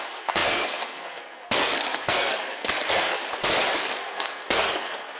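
Aerial fireworks bursting overhead, one after another: about ten loud bangs at intervals of roughly half a second, each dying away quickly before the next.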